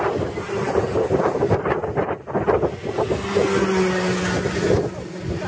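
Racing kart engines running as karts pass on the circuit, with wind buffeting the microphone. A steady engine note holds for a second or two in the middle.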